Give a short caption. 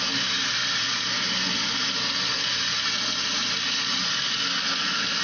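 Steady hiss of a water spray from a hose nozzle, rinsing the finned coil of a window-type air conditioner during cleaning.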